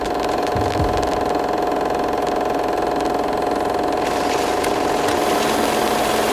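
Film projector running: a steady mechanical whir with a hum and scattered crackling clicks, which cuts off suddenly near the end.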